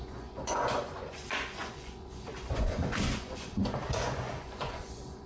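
Hard plastic parts of a Hot Wheels City playset knocking and clacking as they are handled and pressed into place: a handful of separate knocks, the loudest about three seconds in.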